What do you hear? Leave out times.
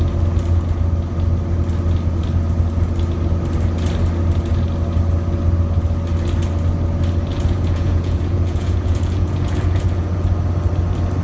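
Inside an ADL Enviro 400 double-decker bus with a ZF Ecomat automatic gearbox, under way while stuck in limp mode: a loud, steady low engine drone, a thin whine that slowly rises in pitch, and frequent clicks and rattles from the bus interior.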